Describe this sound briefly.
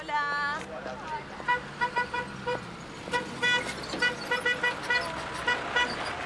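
A van's horn sounding a rapid series of short toots in quick bursts, insistent honking to call someone out.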